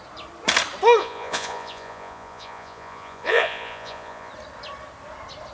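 Agility seesaw plank banging down onto the ground with a sharp crack about half a second in, then a lighter knock just after. Two short animal calls, one right after the crack and one about three and a half seconds in.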